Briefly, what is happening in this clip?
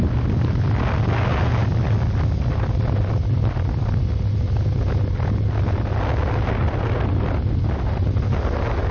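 Wind buffeting the microphone on a moving motorcycle, with the 2015 Yamaha FZ6R's parallel-twin engine droning steadily underneath.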